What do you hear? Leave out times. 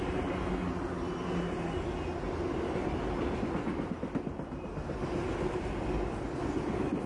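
Freight train of enclosed autorack cars rolling steadily past close by: a continuous rumble and clatter of steel wheels on the rails.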